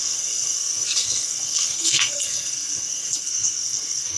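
Spiced stock bubbling at the boil in a pot, with a short splash about two seconds in as rice is poured into the liquid.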